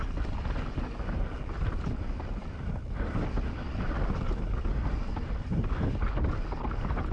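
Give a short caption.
Transition Spire 29er mountain bike descending a dry, loose dirt trail at speed: tyres rolling and skittering over the loose surface, with constant small knocks and rattles from the bike, under steady wind noise on the helmet or chest camera's microphone.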